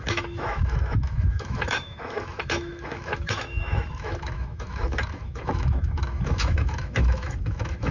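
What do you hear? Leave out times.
Irregular clicks, taps and knocks of hands and tools working on a metal trailer body panel, some with a short metallic ring.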